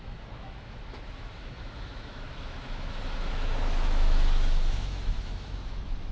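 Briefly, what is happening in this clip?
A car passing on a wet road.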